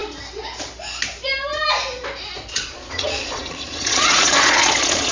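Water from a battery-powered turbo transfer pump gushing out of its hose into an empty plastic bucket, starting suddenly about three and a half seconds in and running steadily and loudly. A low hum, the pump's motor, begins a moment before the water arrives.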